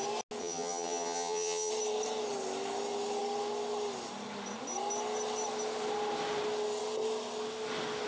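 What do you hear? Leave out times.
Heavy machinery running.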